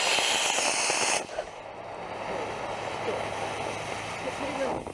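Model rocket motor lighting with a sudden loud hiss that burns for about two seconds and then cuts off, followed by a quieter steady rushing hiss as the motor's delay stage keeps smoking before the ejection pop.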